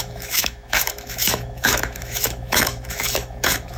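Tarot cards being handled and drawn from the deck: a run of crisp paper clicks and snaps, about three a second at an irregular pace.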